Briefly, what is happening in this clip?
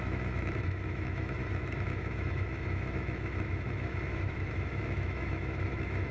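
Motorcycle engine running under way.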